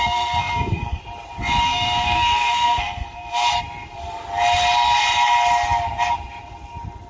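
Steam locomotive's whistle sounding a chord of several tones in four blasts, long, long, short, long: the grade-crossing signal. Beneath it the engine's low rumble and exhaust chuffs as it approaches.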